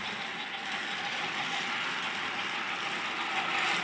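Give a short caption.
Motorized Thomas the Tank Engine toy train running steadily along plastic track, pulling a string of wagons. Its small electric motor whirs and the wheels rattle on the track.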